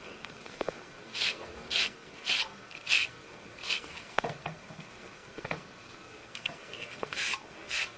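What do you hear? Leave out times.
Looped metal shedding blade drawn through a dog's coat.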